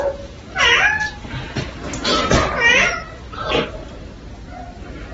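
Domestic cats meowing faintly, about five short calls that rise and fall in pitch.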